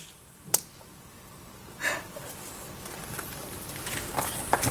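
Three-week-old kittens suckling at their mother cat, making faint irregular clicks and smacks that come more often near the end.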